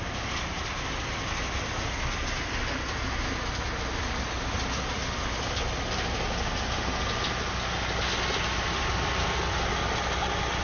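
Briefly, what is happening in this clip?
Terex front-discharge concrete mixer truck running steadily as it discharges concrete down its chute, a constant engine rumble with a wide rushing noise over it.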